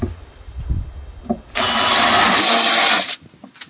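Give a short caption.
Cordless drill boring holes through a laminated wooden furniture board, with a steady motor whine.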